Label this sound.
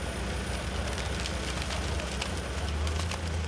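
car engine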